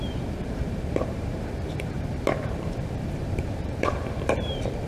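Pickleball paddles striking a plastic pickleball in a rally: three sharp pocks about a second and a half apart, with a fainter knock just after the third.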